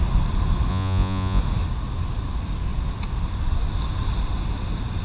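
Steady low rumble of wind on the microphone over choppy sea water, with one faint click about three seconds in.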